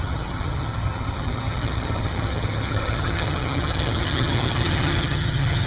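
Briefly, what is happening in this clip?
City road traffic: cars, buses and minibuses driving past.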